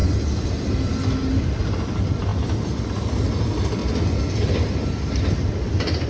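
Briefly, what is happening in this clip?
Cars of a long welded-rail freight train rolling slowly past.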